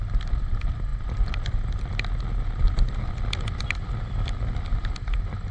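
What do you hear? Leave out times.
Wind rumbling on the microphone of a moving Honda Supra GTR 150 motorcycle riding in the rain, with the bike's running noise underneath. Many sharp ticks are scattered throughout, from raindrops striking the camera and windscreen.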